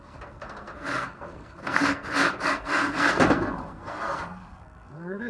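Galvanized sheet-metal damper plate scraping and rubbing against the evaporative cooler's metal housing as it is worked out of its slot, in a run of rasping strokes that are loudest around the middle.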